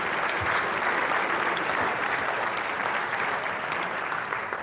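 Audience applauding, a steady spell of clapping that tapers off near the end.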